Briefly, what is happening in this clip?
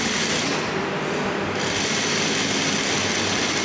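Industrial single-needle lockstitch sewing machine running steadily, topstitching along a folded cotton hem.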